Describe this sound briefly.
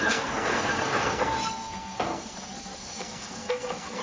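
Ruston Proctor steam excavator working.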